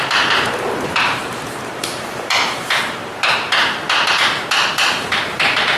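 Chalk writing on a blackboard: a string of irregular sharp taps and short scrapes as the stick strikes and drags across the slate, some coming in quick clusters.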